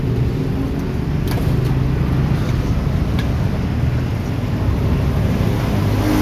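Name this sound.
vehicle engine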